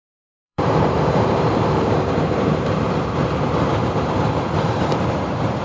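Steady engine and road noise inside a moving semi truck's cab, with a heavy low rumble and a faint steady hum. It starts abruptly about a second in.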